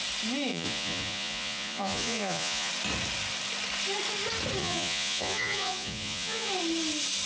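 Egg and noodles frying in a hot steel wok, a steady sizzle, as a metal spatula stirs and scrapes, with a few sharp knocks of the spatula against the pan. Thin white noodles are added partway through and keep frying.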